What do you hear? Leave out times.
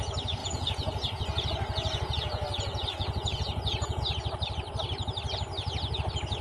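A brood of chicks peeping continuously over a steady low hum.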